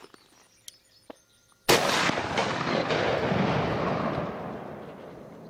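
One very loud shot from a big-bore rifle about one and a half seconds in, followed by a long rolling boom that slowly fades away over about four seconds.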